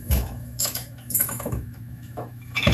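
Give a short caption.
Dillon 550C progressive reloading press being worked to seat a bullet in a 9mm case: irregular metallic clicks and clanks from the press and its handle, mixed with copper-jacketed bullets clinking in a plastic bin.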